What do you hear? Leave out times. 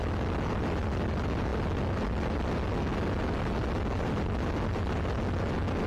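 Zenith CH701 light aircraft's engine and propeller droning steadily in flight, heard inside the cockpit with the rush of wind.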